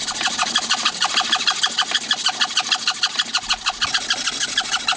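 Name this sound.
hand saw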